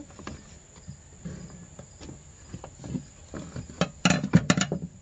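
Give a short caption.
Screwdriver tip clicking and scraping against the plastic wiring plug of a fuel pump as it is pried loose.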